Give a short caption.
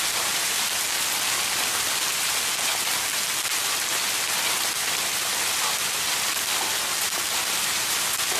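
Heavy rain falling steadily on leaves and grass, an even hiss with the sharper taps of single drops.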